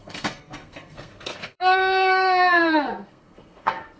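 A boy's long, wordless held vocal "aah", steady for about a second and then sliding down in pitch, preceded by a few light clicks of small plastic toy pieces being handled and fitted together.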